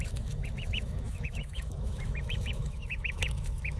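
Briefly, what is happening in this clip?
White ducklings peeping.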